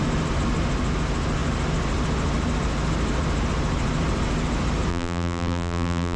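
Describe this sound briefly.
Helicopter in flight, its engine and rotor running with a loud, steady noise that holds unchanged throughout.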